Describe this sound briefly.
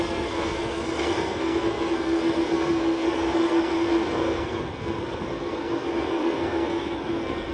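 Boeing 747-400 airliner's jet engines during the landing rollout on the runway.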